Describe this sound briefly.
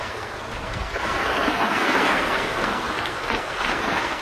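Lake waves crashing on the shore.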